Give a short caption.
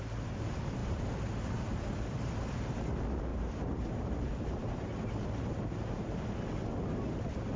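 Small motorboat running steadily at speed: an even engine hum under the rush of the wake and heavy wind buffeting the microphone.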